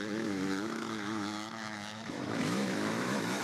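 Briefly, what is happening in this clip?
Several motocross bikes' engines revving as they ride the dirt track, the pitch repeatedly rising and falling with throttle and gear changes.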